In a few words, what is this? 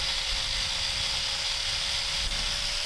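angle grinder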